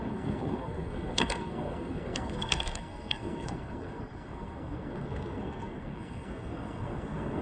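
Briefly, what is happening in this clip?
Riding noise picked up by a bicycle-mounted camera: a steady rumble of wind and tyres, broken by a few short clicks and rattles from the bike.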